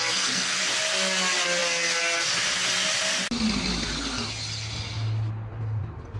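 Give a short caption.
Handheld angle grinder running against a block of wood, its whine wavering as the disc bites.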